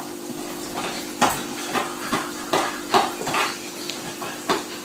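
A Border terrier nosing and pawing at the gap under a kitchen appliance on a tiled floor: a dozen or so irregular clicks and scuffs, over a steady low hum.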